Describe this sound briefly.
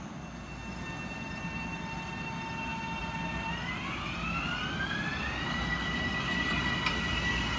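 Bombardier M7 electric multiple unit pulling out.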